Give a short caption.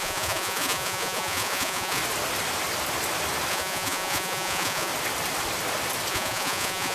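Steady rain falling: an even hiss that stays at one level throughout.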